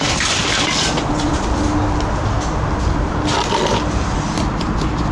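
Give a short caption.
Bricklayer's steel trowel scraping and spreading mortar on perforated clay bricks as they are laid, in a series of short, irregular scrapes over a faint steady hum.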